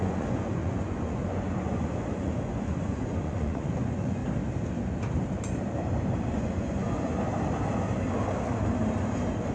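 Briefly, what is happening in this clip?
CN double-stack intermodal freight train's container well cars rolling past on curved track, a steady rumble and clatter of wheels on rail.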